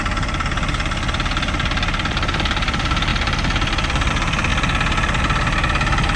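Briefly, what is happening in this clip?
Tractor engine running steadily, driving an HTP spray pump.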